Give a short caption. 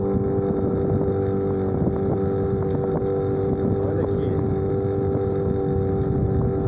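Small outboard motor pushing a sailboat along, running steadily with one unchanging note, with wind on the microphone.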